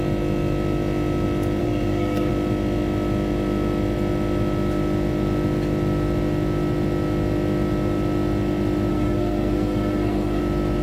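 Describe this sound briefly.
Airbus A330-200's Rolls-Royce Trent 700 turbofan engines at climb power just after takeoff, heard from inside the cabin over the wing: a steady drone of several fixed tones over a low rumble.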